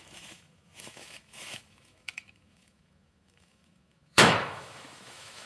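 A single shot from a rifle firing a hot .45 Colt +P load about four seconds in, loud and sharp, with a tail that rings away over about a second. Faint rustling and two small clicks come before it.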